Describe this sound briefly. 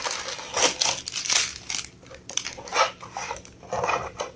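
A cardboard toy box being handled and opened, and plastic bags of building bricks crinkling and rustling as they are pulled out.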